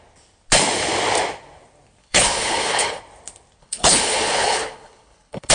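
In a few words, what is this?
revolver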